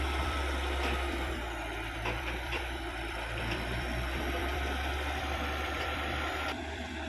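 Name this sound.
bulldozer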